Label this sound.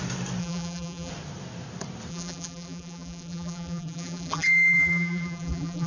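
ding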